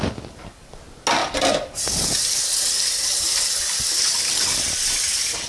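A few sharp clatters at a stainless steel kitchen sink, then the tap runs steadily for about four seconds and shuts off near the end.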